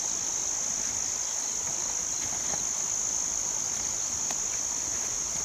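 Steady, high-pitched, unbroken drone of insects chirring.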